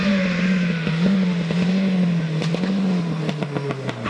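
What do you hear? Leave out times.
Volvo 240 Turbo rally car at full stage speed: the engine revs and drops with the throttle.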